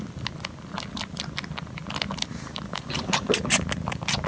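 Kitten sucking on its own paw: a run of small wet sucking clicks that grow louder and quicker, several a second, over the last second and a half.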